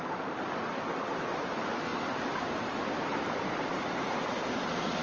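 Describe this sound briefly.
Street traffic.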